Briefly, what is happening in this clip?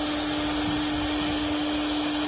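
The 4.5 kW air-cooled spindle of a 1325 CNC router running steadily while its bit carves a pattern into a wooden sheet.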